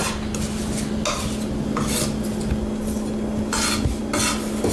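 Chef's knife blade scraping and smushing salted minced garlic against a wooden cutting board in a series of short, irregular strokes. The sound is the garlic being ground down into a paste, with the salt breaking it down.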